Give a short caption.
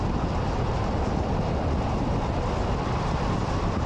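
Steady road and wind noise from a moving car, with wind rushing over the microphone.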